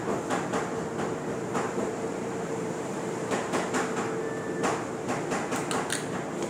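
Noodle soup being eaten with a spoon and chopsticks from a bowl: scattered short clicks and taps, thickest in the second half, over a steady room hum.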